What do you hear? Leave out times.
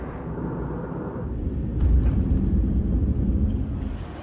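Jet airliner engine noise.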